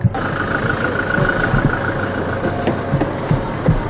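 A vehicle engine idling under a steady hiss, with a thin steady whine and scattered low thumps; the sound comes in abruptly just after the start.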